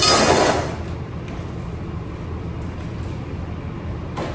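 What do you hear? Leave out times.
Surgical instruments and sterile supplies being handled on a draped back table, with rustling and clinking in a few bursts.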